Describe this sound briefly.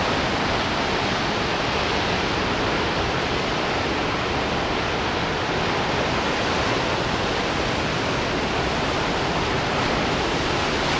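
Ocean surf breaking and washing over rocks.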